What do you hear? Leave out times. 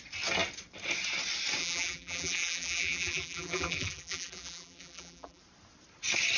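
Green-cheeked conure foraging on a tabletop, making faint scattered taps, scratches and rustles among wooden toys and paper.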